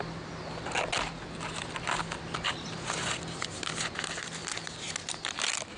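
A cardboard tea box being opened by hand and a paper tea-bag sachet pulled out and handled: a run of crinkles, scrapes and rustles, louder about half a second in and again around five seconds in.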